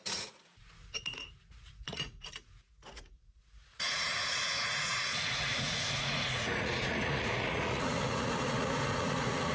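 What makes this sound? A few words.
hammer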